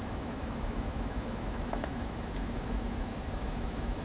Recorded on Zoom H4n + Rode NTG 1, 15.10. 2015 around 10pm.